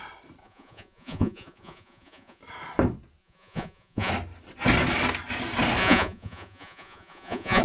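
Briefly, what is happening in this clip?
Timber shelf boards scraping, rubbing and knocking against a wooden shelf frame as they are slid into place by hand, in irregular bursts with a few sharper knocks.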